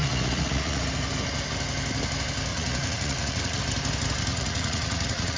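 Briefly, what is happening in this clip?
Harley-Davidson Sportster XL1200V Seventy-Two's air-cooled 1200 cc V-twin being started on its electric starter.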